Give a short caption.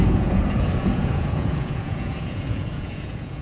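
Outdoor background noise.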